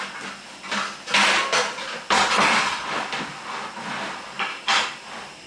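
Hollow knocks and rustling from a plastic bucket and plastic tubing being handled and set down on a table. The loudest knocks come in two bunches in the first half, with another sharp knock near the end.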